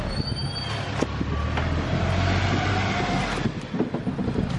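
A large knife chopping raw green mangoes on a wooden board, a few sharp knocks of the blade, over a loud steady low rumble. A brief high squeal sounds about half a second in.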